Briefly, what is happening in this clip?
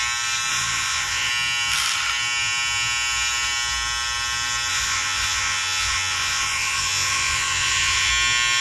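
Electric beard clipper running steadily as it trims along the cheek and jaw line, a constant buzz with a few light clicks.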